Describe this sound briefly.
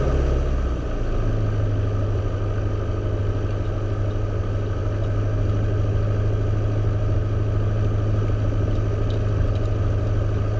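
Socata TB-9 Tampico's four-cylinder Lycoming piston engine and propeller running steadily at taxi power, heard from inside the cockpit.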